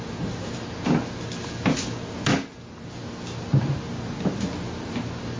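Plastic knocks and clacks from a pet-food bin's hinged lid as a scarlet macaw rummages under it into the pellets: a handful of separate knocks, the loudest a sharp clack about two seconds in.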